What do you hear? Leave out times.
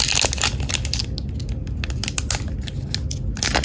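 Foil wrapper of a 2004 Topps baseball card pack crinkling and tearing as it is pulled open by hand, an older pack with a tight seal that is hard to open.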